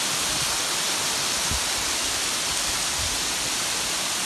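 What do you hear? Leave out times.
Steady rush of a shallow mountain stream and small waterfalls cascading over rocks.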